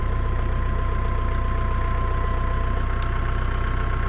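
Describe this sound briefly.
Tractor engine running steadily with a steady whine, powering a tractor-mounted hydraulic fence-post driver.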